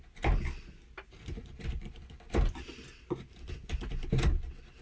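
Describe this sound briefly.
A bench chisel pared by hand into beech end grain, cutting the throat of a wooden plane body: irregular short crisp cuts and scrapes, some sharper than others.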